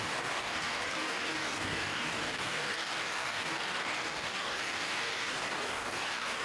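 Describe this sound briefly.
Steady crackling, sizzling hiss of an electric welding arc as a wall-climbing robot's torch runs a weld along a steel plate seam.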